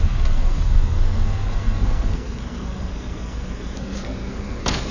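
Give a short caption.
Inside a car's cabin driving over a rough unpaved dirt road: a loud, steady low rumble of tyres and engine.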